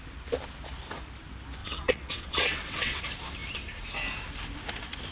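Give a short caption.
Small wood campfire crackling with scattered sharp snaps, and a steel pan knocking against its metal stand as it is set over the fire.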